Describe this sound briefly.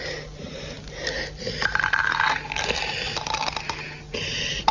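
Glass marbles clicking and rattling against one another as they are handled and trickled in and out of plastic cups.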